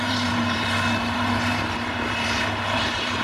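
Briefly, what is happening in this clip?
Claas Jaguar self-propelled forage harvester working under load, chopping grass and blowing it up the spout into a trailer, with the engine of the tractor pulling the trailer alongside: a loud, steady engine and machinery drone with a whine.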